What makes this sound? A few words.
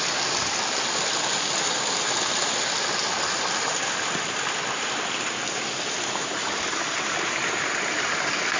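rain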